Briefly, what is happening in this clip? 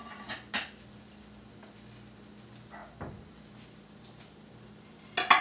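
Kitchen clatter of utensils and dishes being handled.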